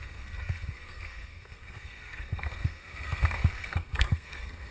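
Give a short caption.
Skis sliding and scraping over packed, tracked snow, with wind rumbling on the microphone.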